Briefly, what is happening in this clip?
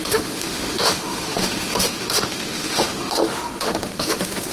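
Rice vermicelli and spring onions stir-frying in a wok: a steady sizzle that fades as it goes on, with a spatula knocking and scraping against the wok in quick, irregular strokes.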